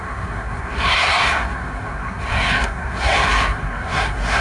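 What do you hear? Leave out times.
Plastic LEGO Technic chassis being handled.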